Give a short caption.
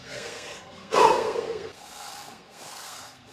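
A person panting hard, out of breath from a heavy training set.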